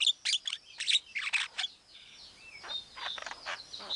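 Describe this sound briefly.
Javan myna singing a rapid, varied stream of short chirps, whistles and gliding notes, with a couple of brief pauses.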